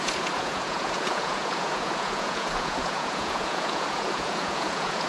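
Shallow stream running over rocks in a riffle: a steady, even rush of water.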